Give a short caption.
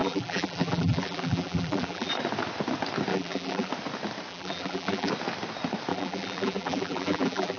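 Steady rain falling, with drops tapping on an umbrella overhead in a dense, irregular run of small ticks.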